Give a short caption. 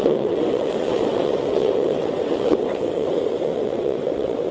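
Steady roar of surf breaking and washing over rocks.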